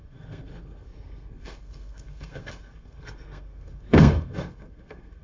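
Front bumper cover of a 2014 Dodge Charger being worked out of its fender bumper stay: faint plastic handling clicks, then one loud plastic thunk about three and a half seconds in as the cover pops free.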